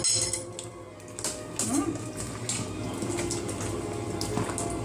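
Kitchen utensil clicking and tapping against a dish, with a louder clatter at the start, then scattered single clicks over a low steady hum.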